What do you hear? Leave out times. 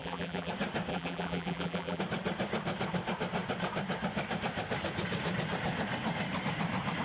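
Steam locomotive working a goods train, its exhaust beating fast and evenly.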